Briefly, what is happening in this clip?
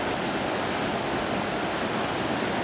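Whitewater rapids of a large river rushing steadily, a constant loud churning of water.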